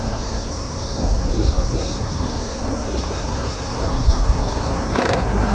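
Outdoor ambience with a low wind rumble on the microphone and a few faint short calls. Near the end, a click and rising rustling handling noise from the motorcycle being readied.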